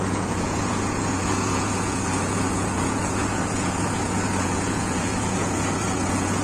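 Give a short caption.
Sonalika Sikandar tractor's diesel engine running steadily under way, heard up close from the driver's seat.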